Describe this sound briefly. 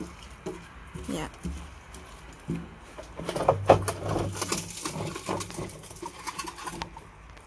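Manual grape crusher at work: its rollers turning and crushing black grapes, with irregular clicks and crunches.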